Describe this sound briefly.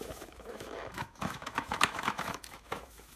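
Cardboard phone packaging handled and opened: scattered taps and clicks as boxes are gripped and slid apart, with rustling and tearing of the packaging.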